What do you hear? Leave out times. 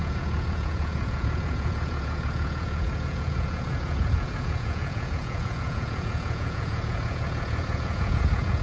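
2003 Dodge Ram 2500's HO 5.9L 24-valve Cummins inline-six turbo-diesel idling steadily.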